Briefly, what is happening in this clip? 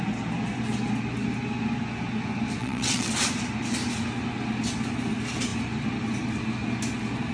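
Steady engine and road noise of a car heard from inside the moving cabin.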